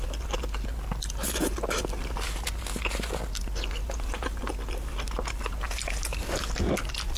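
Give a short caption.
Close-miked eating of spicy crayfish: biting, chewing and crunching of the shells, with many sharp crunches and clicks.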